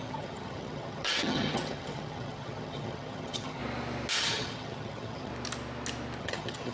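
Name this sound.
impact driver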